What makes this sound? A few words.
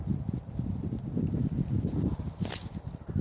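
wind noise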